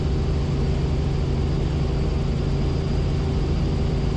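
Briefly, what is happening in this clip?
Helicopter in flight, heard from inside the cabin: a steady drone from the engine and rotors with a high whine over it.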